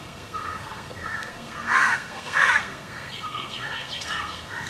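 Crows cawing: two louder caws about two seconds in, with fainter repeated calls around them.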